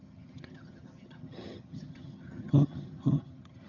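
Low murmured and whispered talk between people close together, with two short spoken syllables near the end.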